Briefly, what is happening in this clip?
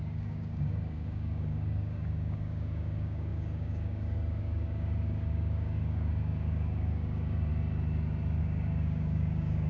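Heavy truck's diesel engine running steadily at low speed, hauling a heavy load.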